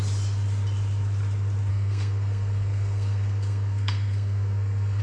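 A steady low hum at one constant pitch, with a couple of faint taps partway through.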